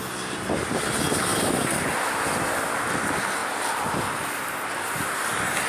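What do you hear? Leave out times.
Road traffic passing close by.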